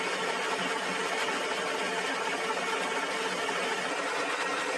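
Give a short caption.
Archdale vertical milling machine running.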